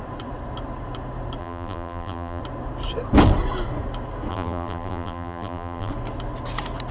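Two cars colliding in the intersection ahead, heard from inside a car's cabin: one loud sudden crash about three seconds in, with a brief ring after it. A steady low cabin hum and a faint regular ticking about twice a second run underneath, and a few sharp clicks and knocks come near the end.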